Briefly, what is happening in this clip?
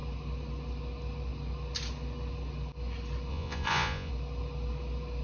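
Anova sous vide precision cooker running with a steady hum as it circulates the water bath.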